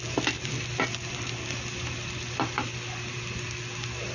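Minced garlic sizzling softly in hot oil in a wok, stirred with a slotted stainless-steel spatula that scrapes and clicks sharply against the pan about four times.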